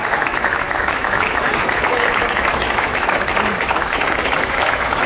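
Spectators applauding steadily at the end of a table tennis rally: a dense patter of many hands clapping.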